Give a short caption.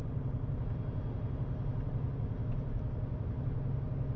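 Scania truck's diesel engine and road noise heard inside the cab while cruising at a steady speed: an even, unchanging low drone.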